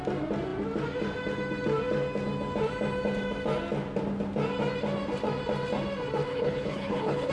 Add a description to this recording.
Every year around Christmas time all sorts of makeshift bands travel the city playing repetitive patterns (they pretend they are doing traditional rhythms or carols but far from the truth) and hoping for passers by and people living in apartment blocks to give them money. Recorded with Superlux S502 Stereo ORTF mic and a Zoom F8 recorder.